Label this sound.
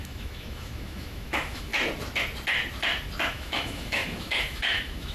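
puppy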